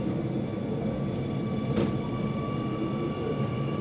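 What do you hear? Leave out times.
Singapore MRT Circle Line metro train running through a tunnel, heard from inside the front car: a steady rumble of wheels on rail.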